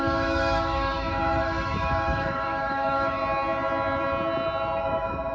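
Multi-chime air horn of a New England Central GP40 freight locomotive, sounding one long, steady chord of several notes as the train approaches.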